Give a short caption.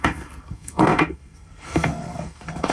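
Watches being set down on a wooden desk: a string of irregular knocks, clicks and clinks.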